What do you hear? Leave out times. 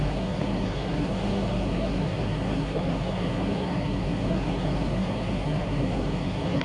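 Steady low mechanical hum with a constant hiss, broken by a few brief ticks.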